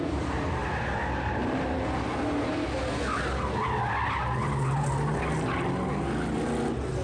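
Chevy II Nova's engine running hard through an autocross cone course, with tires squealing through the turns, loudest about two and a half to four and a half seconds in.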